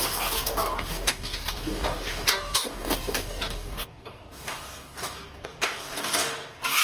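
Steel bars and wire being handled, clinking and knocking many times, over a steady low hum that cuts off suddenly about three and a half seconds in. Scattered clicks follow, then a short scraping rasp near the end.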